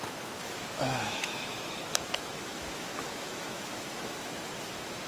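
Steady hiss of running water. A brief voice sound comes about a second in, and two sharp clicks a little after two seconds.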